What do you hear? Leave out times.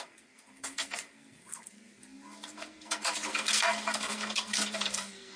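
A microwave's sheet-metal outer cover being slid back over the chassis and fastened down: irregular metallic clanks, rattles and scrapes.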